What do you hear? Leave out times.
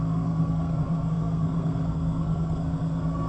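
MAN Lion's City NL 283 city bus under way, its straight-six diesel running steadily under a gearbox whine that creeps slowly up in pitch.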